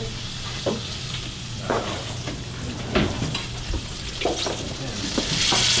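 Bacon sizzling in a frying pan, quieter at first and much louder in the last second, with scattered knocks and clatter from utensils.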